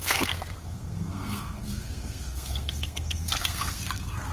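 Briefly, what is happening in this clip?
Feet and hands splashing and sloshing in shallow muddy water, with grass rustling, as someone wades and grabs at frogs along a ditch bank. There are scattered sharper splashes.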